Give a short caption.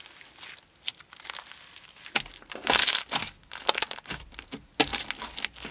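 Crunchy slime packed with red beads and sugar scrub being squeezed, pressed and stretched by hand, giving dense runs of short crunches and crackles in irregular clusters.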